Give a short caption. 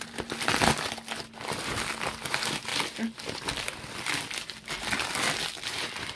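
Shipping mailer and bubble wrap crinkling and crackling as hands tear the mailer open and pull out the wrapped package.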